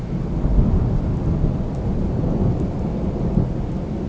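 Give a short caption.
Thunder rumbling over steady rain.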